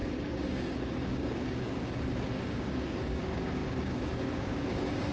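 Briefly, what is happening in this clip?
Steady mechanical hum like air-conditioning, with two short clacks from a glass shop door swinging and closing.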